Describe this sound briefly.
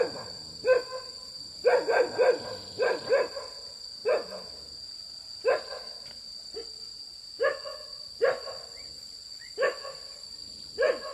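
A dog barking over and over: quick runs of short barks.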